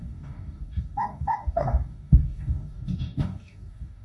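Irish setter puppy giving three short, high yelps in quick succession about a second in, among the scuffling of puppies at play, with a sharp thump just after.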